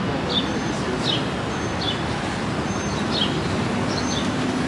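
A bird calling over and over, short downward chirps about every three-quarters of a second, over a steady wash of outdoor background noise. A low steady hum comes in near the end.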